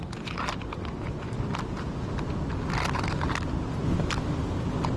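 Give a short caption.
Vehicle in motion: a steady low rumble with scattered knocks, rattles and crackles throughout.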